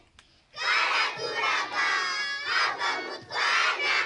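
A group of young children chanting loudly together in unison, in shouted phrases with brief breaks between them.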